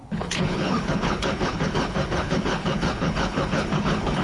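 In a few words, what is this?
car engine starter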